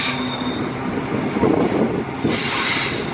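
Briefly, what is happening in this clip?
Narrow-gauge intermodal container freight train rolling past close by: a steady rumble of wagon wheels on the rails with a few clicks.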